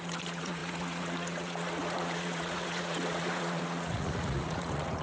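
Outboard motor of a small dinghy running at speed offshore, a steady drone, over the wash of water on the rocks. Wind buffets the microphone from about four seconds in.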